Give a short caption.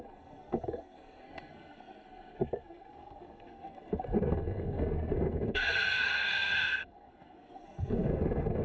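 A scuba diver breathing underwater through a regulator: several breaths, each with a hissing, whistling draw through the regulator and a rumbling, gurgling surge of exhaled bubbles, with quieter stretches between.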